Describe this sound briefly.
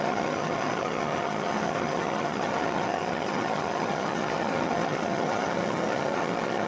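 Gas torch burning with a steady hiss, its blue flame heating a fluxed filler piece held in locking pliers for silver soldering.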